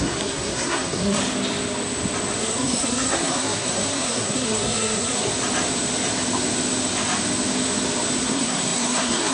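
Steady mechanical hum holding a couple of low tones and a faint high whine, with a short knock right at the start.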